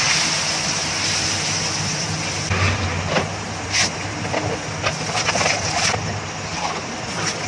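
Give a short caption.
Pancake batter sizzling in hot oil in a frying pan: the hiss starts suddenly as the batter goes in and fades gradually.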